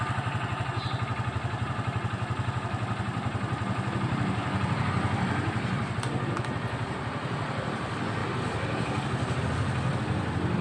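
Honda Supra X 125 FI's single-cylinder four-stroke engine idling steadily, a fast even pulse.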